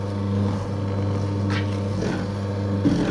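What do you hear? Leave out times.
Electric National mochi maker's motor running with a steady hum as its paddle kneads steamed glutinous rice into mochi dough that still holds some unbroken grains.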